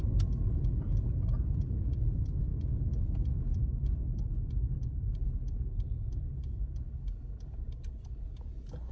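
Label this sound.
car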